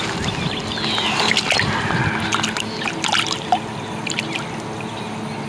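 Light splashing and dripping water as a largemouth bass is let go into shallow, weedy water at the lake edge, with the loudest splash about a second in and a few smaller splashes and drips after it.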